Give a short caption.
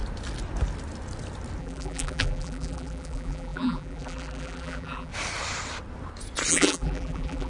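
Eating creamy carbonara spaghetti: faint clicks of chopsticks and a wooden spoon.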